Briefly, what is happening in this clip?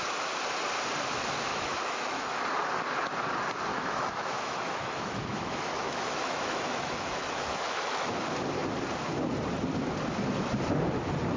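Heavy rain pouring steadily during a severe thunderstorm.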